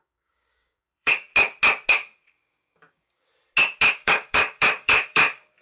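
A small hammer tapping at the wooden plane body clamped in a bench vise: four quick blows, a pause, then seven more, each with a short bright ring.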